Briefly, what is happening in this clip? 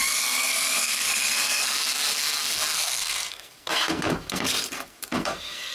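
Cordless drill-driver backing the screws out of a plastic hand mixer housing.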